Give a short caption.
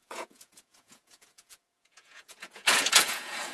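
Hand-powered rifling bench cutting rifling grooves in a steel rifle barrel.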